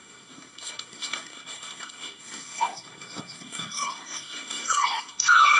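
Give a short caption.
Puppies play-fighting over a rag on a tile floor.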